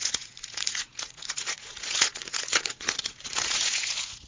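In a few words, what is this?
foil wrapper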